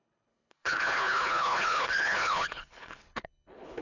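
Police radio traffic: after a second of silence, a radio transmission with a voice that the recogniser could not make out, broken by sharp squelch clicks near the middle, then another noisier transmission begins near the end.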